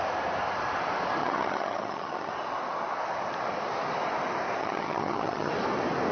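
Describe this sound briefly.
Jet engines of an Airbus A321 airliner on final approach and landing: a steady loud rush with a faint whistle that slowly falls in pitch.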